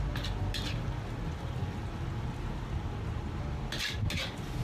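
Metal ladle scraping and clinking against a wok as thick beef-tendon sauce is spooned out onto noodles. There are a few short scrapes near the start and a louder pair about four seconds in, over a steady low hum.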